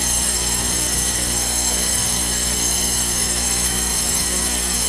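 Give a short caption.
Steady electrical hum and hiss on a light aircraft's radio/intercom audio feed, a whine of many even tones that does not change, with no transmission on the frequency.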